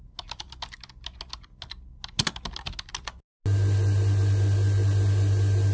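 A run of irregular sharp clicks for about three seconds, then a jade-carving machine's motor starts running with a loud, steady hum as its felt polishing wheel spins against a carved jadeite piece.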